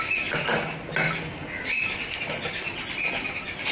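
Chopped pineapple pieces tipped from a bowl into a stainless steel pot: faint soft clicks as they land, with one sharp clink about a second in. Faint short high chirps come and go after it.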